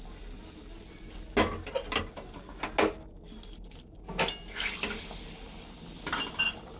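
Several metal clanks of a cooking pot and a ladle knocking against a steel kadai of curry, the loudest a sharp clank about three seconds in.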